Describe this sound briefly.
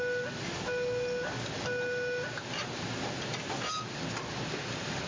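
Banknote processing machinery running, stacking and banding $100 notes, with a fast, continuous mechanical clatter.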